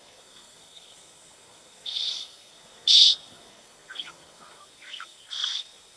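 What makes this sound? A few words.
animal calls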